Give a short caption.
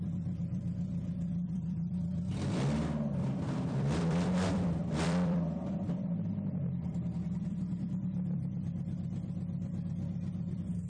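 BMW M42B18 1.8-litre twin-cam four-cylinder engine running on its first start after being swapped into the car, idling steadily.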